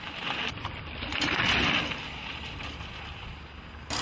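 Mountain bike tyres rolling and scrubbing over dry dirt as the bike goes through a corner, swelling loudest about one and a half seconds in.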